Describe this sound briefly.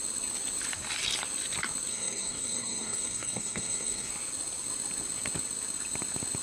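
Steady, high-pitched chorus of insects buzzing in several overlapping tones, with scattered clicks and rustles from hands working close by.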